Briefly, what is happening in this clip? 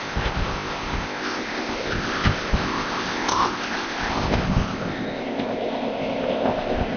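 A small mountain stream rushing and splashing over rocks, steady throughout.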